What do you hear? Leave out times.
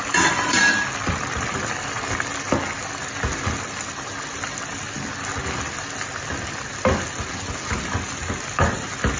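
Cream sauce simmering and bubbling in a pan.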